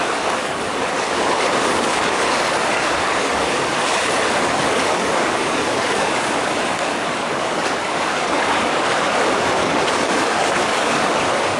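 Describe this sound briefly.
Waves washing against a breakwater.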